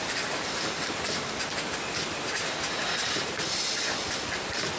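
Pen writing on a sheet of paper: faint scratchy strokes as a word is written out letter by letter, with a longer stroke about three seconds in.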